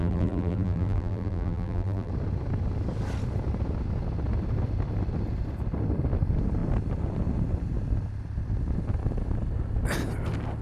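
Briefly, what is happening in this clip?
A vehicle travelling along a road at a steady speed: a low, steady engine rumble under road and wind noise.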